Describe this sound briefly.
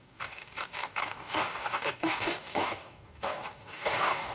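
Small 4.5-inch X-Cut craft scissors snipping through wood-grain patterned paper.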